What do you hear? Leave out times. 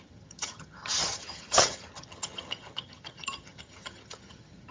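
Close-miked eating: slurping spicy noodles and chewing squid in thick sauce, with wet mouth smacks and sharp clicks at irregular intervals.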